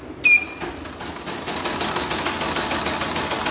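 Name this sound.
embroidery machine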